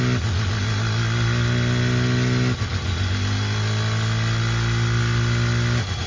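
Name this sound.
model engine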